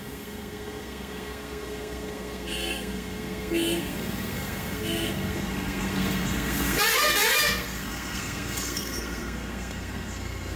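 Steady vehicle engine hum with two loud, short horn toots about seven seconds in.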